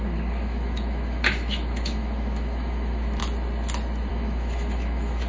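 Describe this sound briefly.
Snow crab leg shells being cracked and picked apart by hand, with scattered short clicks and snaps.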